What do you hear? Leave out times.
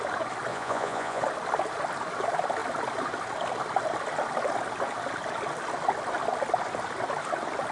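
Small mountain stream running in a thin sheet down a sloping rock slab: a steady rushing trickle of water.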